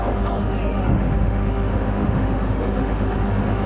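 A motorboat's engine running steadily with a low hum under a continuous rush of wind and water noise as the boat moves.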